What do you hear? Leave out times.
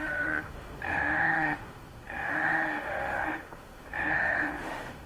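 Tamaraw (Mindoro dwarf buffalo) calling.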